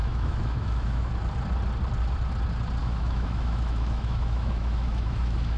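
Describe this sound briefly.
Cessna 172SP's four-cylinder Lycoming engine running at low taxi power, a steady low drone.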